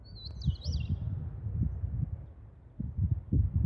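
A bird gives one short, warbling chirp about half a second in, over an irregular low rumble that grows louder near the end.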